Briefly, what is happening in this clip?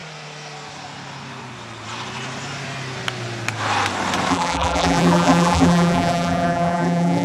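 Rally saloon car driven hard on a tarmac stage: the engine revs up through the gears again and again, its pitch climbing and dropping with each shift. Several passes are cut together.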